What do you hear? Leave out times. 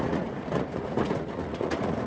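Steady rain falling, with many small raindrop clicks.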